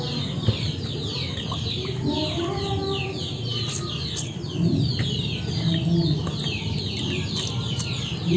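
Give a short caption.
Village chickens clucking in short low calls now and then, over constant high, quick chirping.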